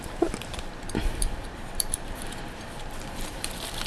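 Scattered light clicks and ticks of hands handling small beads and beading cord.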